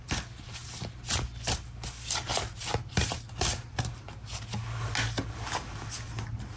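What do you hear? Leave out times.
An oracle card deck being shuffled by hand.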